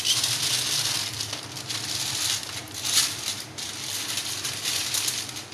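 Aluminium foil crinkling and rustling in irregular bursts as hands fold and crimp it closed around a joint of meat.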